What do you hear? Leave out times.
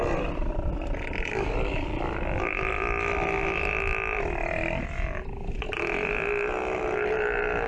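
Steller sea lions calling.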